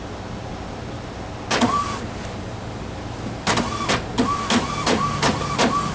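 Epson WorkForce WF-3640 inkjet printer feeding out a finished sheet: a single click with a brief whir about one and a half seconds in, then a rapid run of clicks, about three a second, with a steady whine between them as the paper is pushed out onto the tray.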